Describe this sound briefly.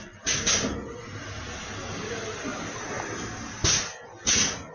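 Four-head servo screw capping machine running, with a steady hiss and a constant high whine.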